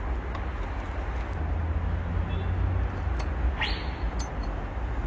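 Wind buffeting the microphone with a steady low rumble. About three and a half seconds in, a single bird call: a quick rising whistle that settles on a short high note. A few faint clicks.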